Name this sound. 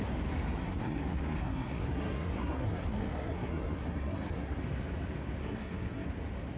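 freight train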